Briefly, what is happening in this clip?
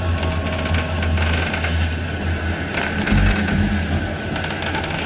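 Elevator car in motion: a steady low hum with bursts of rapid mechanical rattling and clicking.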